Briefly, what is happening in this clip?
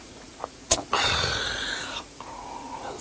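Soft, wet, close-up chewing of a large mouthful of raw flounder sashimi wrapped in kimchi.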